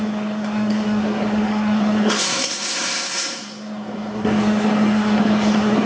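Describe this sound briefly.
Wire-feed (MIG) welder arc-welding steel.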